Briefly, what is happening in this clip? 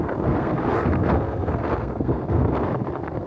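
Wind buffeting the microphone: loud, uneven noise.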